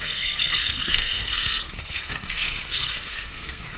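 Choppy water sloshing and splashing against a small aluminium boat's hull, with wind rumbling on the microphone. No engine can be heard.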